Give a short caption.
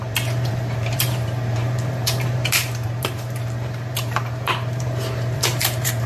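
Close-miked eating sounds of a seafood boil mukbang: irregular wet clicks and smacks of lips and chewing, with shellfish being peeled by hand. A steady low hum runs underneath.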